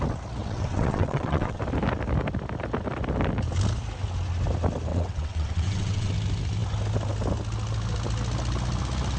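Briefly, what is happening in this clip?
Motorcycle trike's engine running under way, its low drone stepping up and down in pitch several times with throttle and gear changes.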